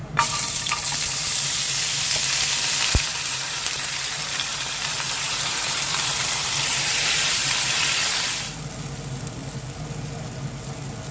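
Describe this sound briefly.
Sharp clicks and knocks of kitchen utensils and cookware, one after another, over a low steady hum.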